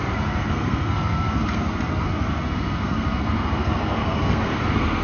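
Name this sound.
vehicle engine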